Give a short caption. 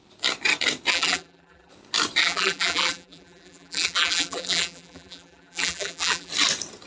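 Coarse jute sacking rasping as it is worked and pulled apart by hand, in five bursts of quick scratchy strokes.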